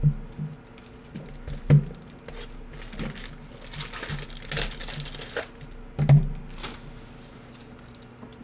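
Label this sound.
card pack wrapper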